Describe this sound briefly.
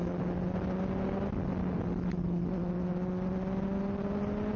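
Benelli 600i motorcycle's inline-four engine running under way at road speed, its pitch creeping up and dropping back a few times with the throttle.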